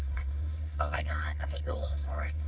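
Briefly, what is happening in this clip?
1977 Chevrolet Camaro Z28's V8 engine running, heard from inside the cabin as a steady low rumble.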